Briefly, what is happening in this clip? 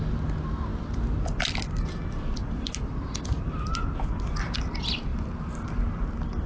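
Eurasian tree sparrows pecking at mixed seed in a wooden feeder tray.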